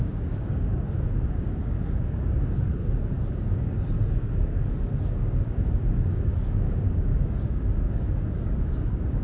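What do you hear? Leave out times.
Steady outdoor city ambience: a constant low rumble with no distinct events, with faint, short high chirps scattered through it.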